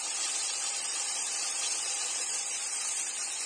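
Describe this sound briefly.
Metal lathe running with a tool cutting a large spinning metal disc for a centrifugal pump, a steady hissing machining noise.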